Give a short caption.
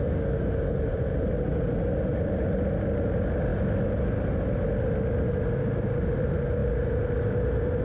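Motorcycle engine running at steady cruising revs, with heavy wind rush on the microphone.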